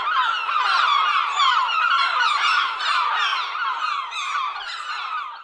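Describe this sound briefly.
Outro sound over the closing sponsor card.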